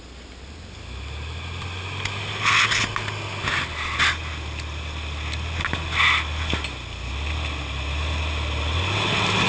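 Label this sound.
jeep engine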